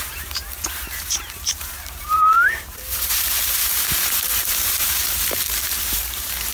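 Dry straw and cane leaves rustling and crackling under a litter of puppies scrambling through them, with a few snaps at first and one short rising squeak. The rustling starts about two and a half seconds in and continues.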